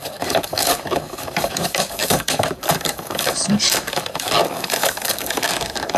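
Clear plastic blister packaging crinkling and crackling as hands work an action figure free of it, in a string of irregular clicks and rustles.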